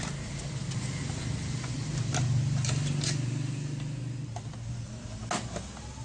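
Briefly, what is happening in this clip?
Plastic clicks and snaps of an HP LaserJet P1102 laser printer's side cover being worked off its latches, irregular throughout.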